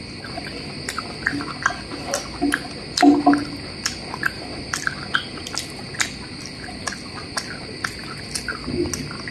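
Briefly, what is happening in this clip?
Close-miked eating of mutton biryani by hand: soft chewing, wet mouth clicks and the light taps of fingers gathering rice on the plate, as many short clicks scattered throughout. Behind them runs a steady, high cricket-like chirring.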